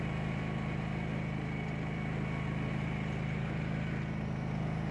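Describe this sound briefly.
Gravely ZT XL-60 zero-turn mower's engine running steadily at wide-open throttle as the mower drives at full speed.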